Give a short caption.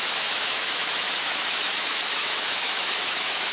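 Steady, even hiss like static or white noise, unchanging throughout; no engine is running.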